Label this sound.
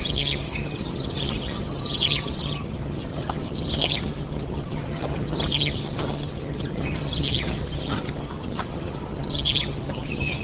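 bird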